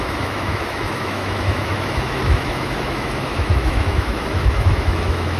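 Steady rain falling, an even hiss, with a faint low rumble underneath.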